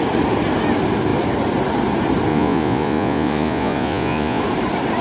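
Steady rush of sea waves breaking on a sandy beach.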